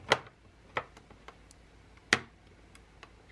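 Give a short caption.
Small gel polish pots being set down one by one into a clear acrylic drawer organizer: irregular sharp clicks and taps of the pots against the acrylic.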